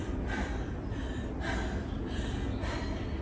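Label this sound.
breathing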